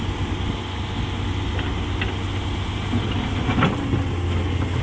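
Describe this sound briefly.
Heavy truck diesel engine running steadily.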